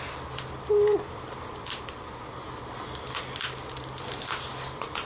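Cooked lobster shell being cracked and pulled apart by hand: a run of sharp, irregular cracks and clicks. A short hummed note sounds about a second in.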